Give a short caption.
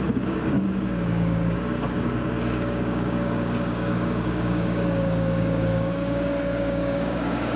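Bobcat S185 skid-steer loader's four-cylinder diesel engine running loudly, its note shifting up and down as the loader drives and works.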